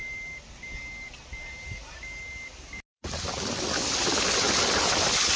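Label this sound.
vehicle beeper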